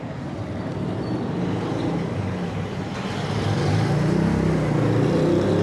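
A motor vehicle's engine running, growing louder over the first few seconds and easing off near the end.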